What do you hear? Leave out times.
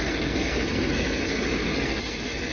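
An old tractor's engine running steadily as it drives a band sawmill, with a few short knocks from logs being handled.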